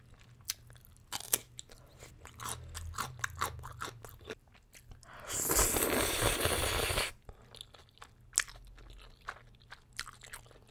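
Close-miked chewing and biting with crisp crunching clicks. About five and a half seconds in comes a loud slurp of black bean noodles lasting nearly two seconds, then the chewing carries on.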